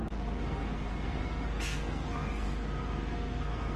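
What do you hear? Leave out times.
Cummins diesel of a Kenworth K200 cabover running at low revs while reversing a double set of trailers.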